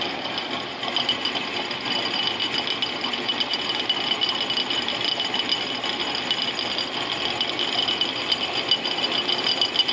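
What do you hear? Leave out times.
Logan lathe running with an end mill in its collet milling the tool-post nut block, fed by hand.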